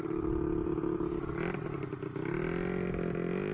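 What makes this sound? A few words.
scooter engine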